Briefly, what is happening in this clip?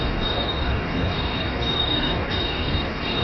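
Arduino robot alarm clock's small speaker sounding its alarm.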